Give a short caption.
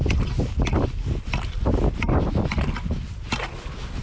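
Footsteps crunching across snow-covered lake ice, with a steel ice spud knocking and jabbing into the ice in many short, irregular strikes.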